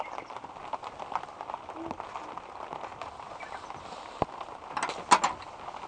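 Light rain falling in scattered, irregular taps, with a couple of sharp clicks about four and a half seconds in as wooden chopsticks are set down on their rest.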